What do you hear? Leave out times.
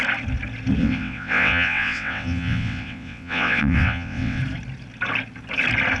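Canoe paddle strokes in calm lake water.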